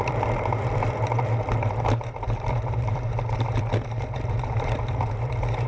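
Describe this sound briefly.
Steady low rumble of wind and road noise picked up by a handlebar-mounted GoPro Hero 4 on a bicycle riding over wet pavement, with small knocks from bumps in the road.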